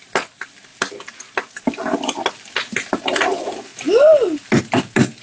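Stovetop cooking clatter: a run of sharp clicks and knocks from a pot, frying pan and utensils, with stretches of scraping between them and three loud knocks near the end. A little after four seconds comes a short whine-like sound that rises and falls in pitch.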